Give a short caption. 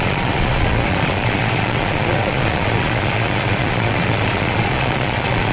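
Police vehicles idling at a street scene: a steady low engine hum under a constant background noise, with faint voices.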